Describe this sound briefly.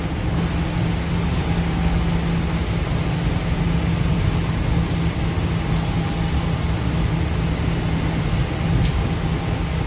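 Interior running noise of a Goninan K-set double-deck electric train travelling on the line: a steady rumble of wheels on track under a constant low hum, with a few faint high squeaks.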